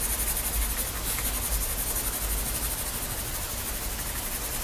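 Pencil hatching on drawing paper: quick, even back-and-forth strokes scratching steadily as a band of shading is filled in.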